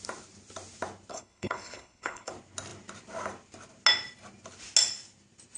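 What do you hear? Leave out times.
Metal spoon stirring a dry mix of gram flour and rice flour in a bowl, with soft scraping and repeated light clicks against the bowl.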